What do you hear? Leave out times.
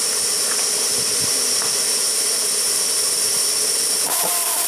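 Gauge 1 live-steam model of a BR Standard Class 4MT tank locomotive running with a train of coaches: a steady hiss of steam.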